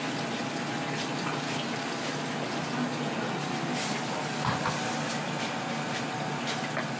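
Steady kitchen background noise with a low hum, broken by a few short sharp clicks and clinks about four and a half seconds in and again near the end.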